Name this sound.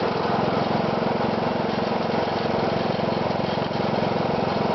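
lawn mower engine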